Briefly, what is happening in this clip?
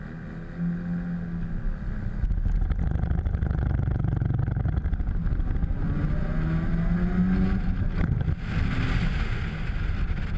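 Mazda RX-7's rotary engine running as the car drives, its pitch rising and falling a few times as it speeds up and slows.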